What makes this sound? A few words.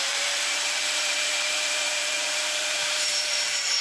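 angle grinder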